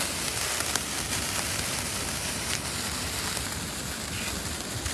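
Hand-held firework fizzing with a faint, steady hiss as it sprays sparks, with a few small ticks.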